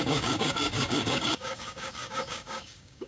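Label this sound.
hand saw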